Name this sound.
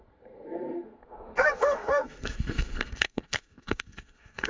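dog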